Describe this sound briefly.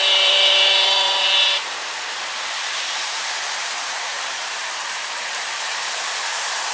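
Lionel NW2 diesel model train: its horn sounds in two blasts.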